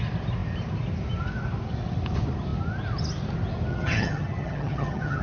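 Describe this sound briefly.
Birds chirping and calling in many short notes.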